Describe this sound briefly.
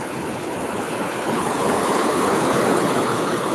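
Ocean surf breaking and washing up a sandy beach.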